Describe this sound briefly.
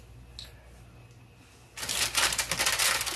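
Intermittent kitchen handling sounds: several short bursts of crinkling and scraping, with quiet gaps between, over a steady low hum.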